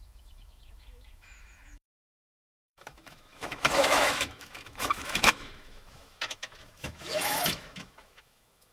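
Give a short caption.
A low steady outdoor rumble with scattered short bird chirps.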